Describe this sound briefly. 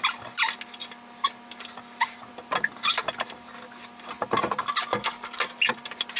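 Plywood panel being handled and fitted: scraping and rubbing against the desk top and wall.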